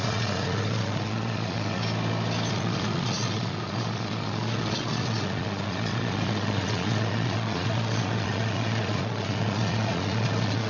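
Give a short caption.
Swaraj 855 tractor's three-cylinder diesel engine running steadily under load while pulling a cultivator through soil.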